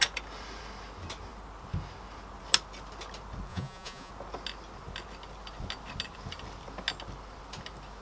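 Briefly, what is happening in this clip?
Irregular light metallic clicks and knocks as a VW Beetle crankshaft assembly, with its bearings and timing gear, is turned and worked into place in the bare engine crankcase half.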